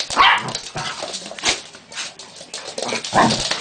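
Two dogs playing rough, a large shaggy dog and a small puppy, giving short pitched cries and whines. The loudest cries come about half a second in and again near the end, with scuffling in between.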